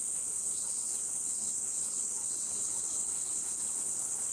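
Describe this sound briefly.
Loud, steady, high-pitched drone of a summer cicada chorus, with a fainter rhythmic pulsing of other insect calls beneath it.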